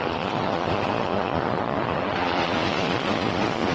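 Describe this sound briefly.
Ocean surf breaking and washing up the beach, a steady rushing noise, with some wind on the microphone.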